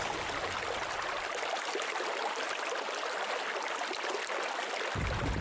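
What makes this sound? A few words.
noise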